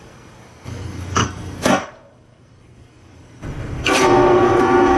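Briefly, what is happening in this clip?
Two sharp clicks.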